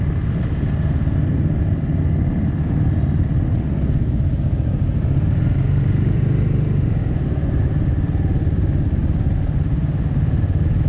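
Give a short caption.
A Bristol 250 Classic motorcycle's 250cc engine running steadily while cruising, with road noise around it.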